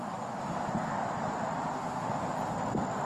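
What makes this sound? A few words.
insects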